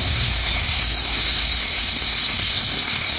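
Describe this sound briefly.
Quanta three-pawl rear fat-bike hub freewheeling as the spun rear wheel coasts, its pawls clicking too fast to count and blending into a steady ratcheting buzz.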